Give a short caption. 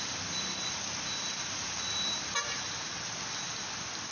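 Heavy rain falling steadily on wet paving and a flooded road, with traffic passing on the wet road.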